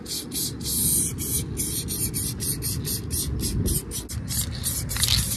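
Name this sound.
spray can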